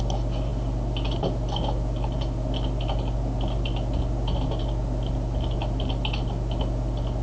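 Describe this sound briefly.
Computer keyboard typing: irregular runs of quick key clicks with short pauses between them, over a steady low hum.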